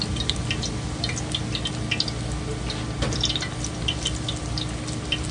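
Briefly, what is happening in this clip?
Beer-battered mushroom slices frying in hot oil in a cast iron skillet.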